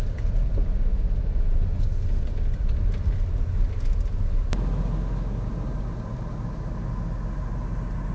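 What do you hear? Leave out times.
Low rumble of a Honda car driving slowly, heard from inside the cabin: engine and tyre noise, with scattered clicks and knocks.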